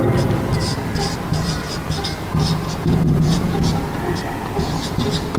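Felt-tip marker writing on a whiteboard: a string of short, faint strokes as letters are written.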